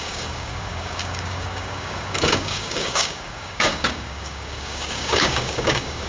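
Canoe hull knocking and scraping against the crossbars of a pickup truck rack as it is slid forward onto the rack: a series of sharp knocks and short scuffs, the loudest about five seconds in.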